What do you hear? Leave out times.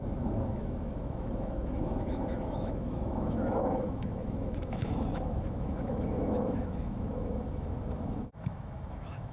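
American football place kicks.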